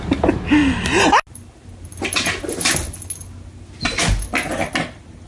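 A person's voice, cut off sharply about a second in, then a golden retriever and a fluffy puppy play-wrestling on an upholstered armchair: short bouts of scuffling and rustling against the fabric.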